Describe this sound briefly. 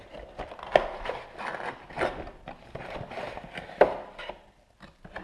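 Cardboard toy box being opened by hand: irregular knocks and taps as the box is handled, with scraping and tearing of cardboard flaps.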